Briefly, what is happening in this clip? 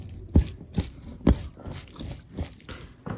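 Someone eating, with irregular crisp crunches and chewing of crunchy food close to the microphone.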